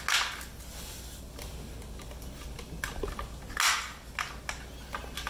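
Plastic clicks and taps as batteries are fitted into the back of an Emerson Sensi thermostat: a scatter of sharp clicks, the loudest about three and a half seconds in.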